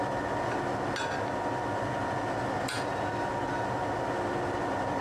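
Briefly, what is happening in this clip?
Cordless drill starting holes in a metal disc, running in four bursts of steady whine with short pauses between them.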